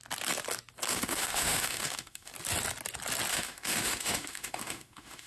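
Plastic wrapping crinkling as a bundle of bagged diamond-painting drill packets is handled, in irregular bursts that die down near the end.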